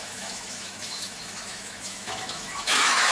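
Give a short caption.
Water running steadily.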